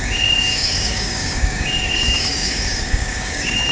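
Steady background hiss and low rumble with a short, high chirp that repeats about every one and a half seconds, plus a couple of faint clicks.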